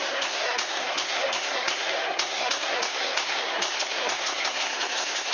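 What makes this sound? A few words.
rifle gunfire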